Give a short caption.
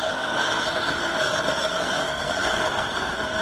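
Motorcycle engine running steadily while riding at an even speed, with wind noise from the ride.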